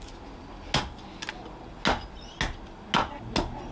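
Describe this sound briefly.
Small carving axe chopping into a spalted birch spoon blank held upright on a wooden chopping block.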